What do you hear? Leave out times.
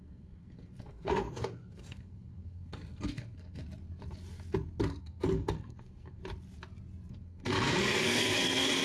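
Scattered clicks and knocks of kitchen handling.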